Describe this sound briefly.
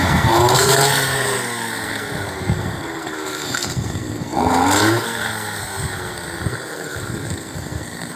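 Petrol brush cutter cutting dry grass and weeds, its engine revving up and dropping back over and over.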